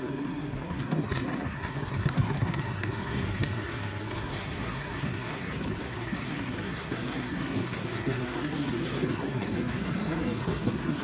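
Model freight train running through the layout's sidings: a steady rumble of wagon wheels on the track with faint scattered clicks.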